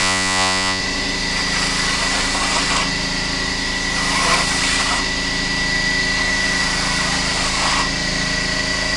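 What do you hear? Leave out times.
A small air compressor runs steadily.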